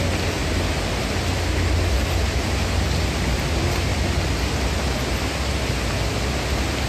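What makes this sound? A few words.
river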